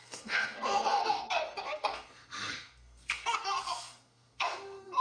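Laughter in short repeated bursts with pauses between them, a baby's laugh among it.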